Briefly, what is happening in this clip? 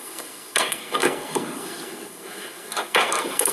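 Piano tuning pin being turned with a hand tool to wind new steel string wire into coils on the pin, heard as short bursts of clicking separated by pauses.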